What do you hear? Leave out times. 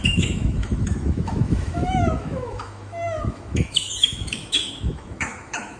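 Baby macaques calling: many short coos and high-pitched squeaks, some bunched together and some spaced apart. A plastic bag crinkles in bouts as fruit is handled.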